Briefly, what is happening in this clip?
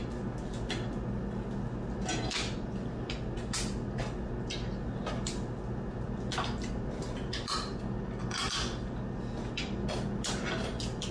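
Blue crab claws and shell being cracked open: irregular sharp cracks and clicks, sometimes two or three close together, with short pauses between.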